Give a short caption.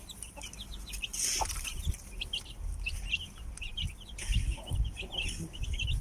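A mother hen clucking among her brood of young chicks, which peep continually in short, high calls.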